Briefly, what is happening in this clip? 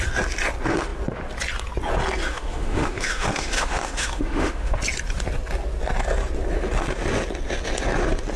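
Bar ice dusted with matcha powder being bitten and chewed: a continuous run of hard, sharp crunches and cracks, one after another.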